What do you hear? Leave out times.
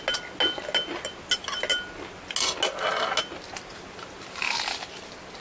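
Close-up eating sounds: scattered small clicks and crunches of food being handled and chewed, with a light tap of utensils on dishes.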